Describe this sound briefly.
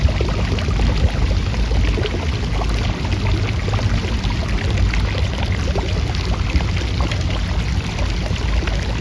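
Water running steadily: an even, unbroken rush of pouring water.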